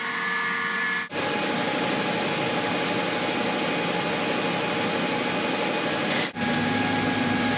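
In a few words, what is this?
machinery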